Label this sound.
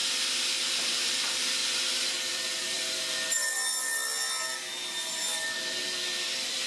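table saw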